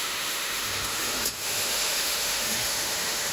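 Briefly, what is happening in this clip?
Meat frying in hot oil in a pan, a steady sizzle.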